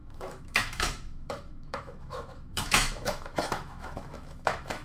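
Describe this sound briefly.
Cardboard box and its plastic wrap being cut with a knife and torn open.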